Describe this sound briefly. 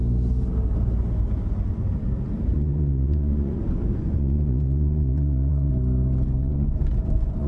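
BMW M2 engine and road noise heard from inside the cabin while driving.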